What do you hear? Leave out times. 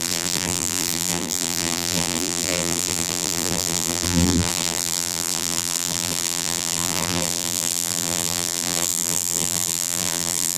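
Loud, continuous rustling and crinkling handling noise from a phone's microphone rubbing against clothing and cloth, dense with small crackles.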